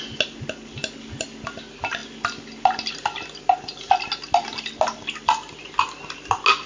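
Golden ale glugging out of a 500 ml glass bottle as it is poured into a pint glass: a steady run of gurgles over the pour. The gurgles come quick and soft at first, then slower and louder, about two a second, from about halfway.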